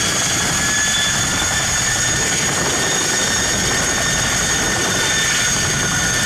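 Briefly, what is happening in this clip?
Boeing CH-47 Chinook tandem-rotor helicopter running loud and close, with its twin turbine engines whining.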